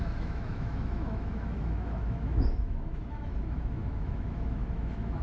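Kintetsu electric commuter train pulling out of the station and gathering speed, heard from the driver's cab: a steady low running noise of the train on the rails. A single clunk comes about two and a half seconds in.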